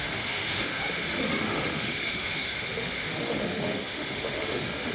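Metre-gauge passenger train running on a curve, heard from inside a carriage: a steady rumble of wheels and running gear on the rails, with a faint, steady high wheel squeal.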